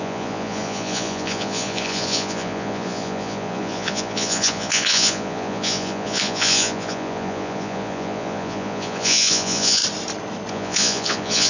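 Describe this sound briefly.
A sheet of paper being folded and creased by hand on a wooden table.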